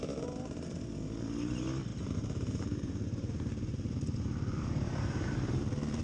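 Yamaha YZ250 two-stroke motocross engine running at idle close to the microphone, a steady rapid putter.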